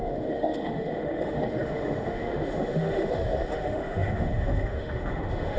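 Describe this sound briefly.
Underwater swimming-pool noise picked up by a submerged camera.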